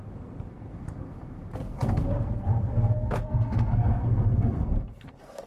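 Kia electric vehicle on a braking test: tyre and road noise builds as it speeds up, then turns into a loud stretch with a low rumble and a steady squeal as it stops hard, dying away about four and a half seconds in.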